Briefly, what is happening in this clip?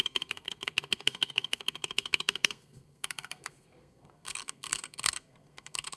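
Two-handed typing on an IROK FE75PRO mechanical keyboard, with stock Cherry red linear switches, ABS keycaps and a dampening foam layer inside. It makes a dense, fast run of key clacks, broken by a few short pauses.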